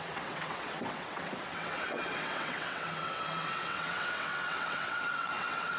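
A large hollow plastic turtle-shaped sandbox being laid down flat on grass: two light knocks about one and two seconds in, over faint outdoor background. A faint steady drone comes in about two seconds in and holds.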